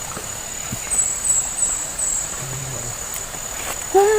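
A steady, high-pitched insect drone with short chirps repeating over it. Near the end a louder pitched call rises and falls, lasting under a second, and a brief second one follows.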